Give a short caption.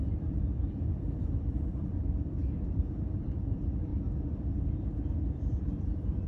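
Steady cabin noise inside an Airbus A320 descending on approach to land: a loud, even low rumble of engines and airflow with a faint steady hum.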